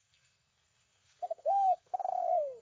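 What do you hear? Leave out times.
Male spotted dove cooing: six phrases, each of a few falling coos ending on a short clipped note.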